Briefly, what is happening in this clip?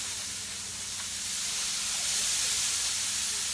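Handheld pump pressure sprayer spritzing liquid onto ribs in a smoker.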